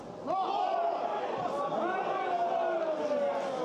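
A man's voice, as in broadcast match commentary, with one long drawn-out call that falls slowly in pitch over about three seconds.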